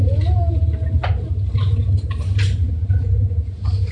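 Steady low room hum, with a few soft clicks and rustles of a hand drawing a card from a jar. The sharpest click comes about a second in, and a faint voice murmurs near the start.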